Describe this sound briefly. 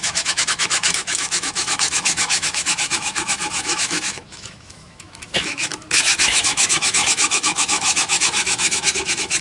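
Sandpaper rubbed by hand in quick strokes over a wooden knife handle.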